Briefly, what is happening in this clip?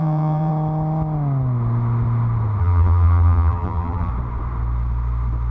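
Exhaust note of a 2010 Ford Fusion's 2.5-litre four-cylinder through a custom exhaust, heard right at the tailpipes.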